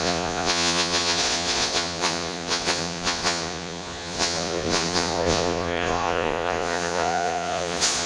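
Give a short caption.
Indistinct voices and chatter of people around the arena, with frequent sharp knocks and clatters from small combat robots hitting each other and the arena walls.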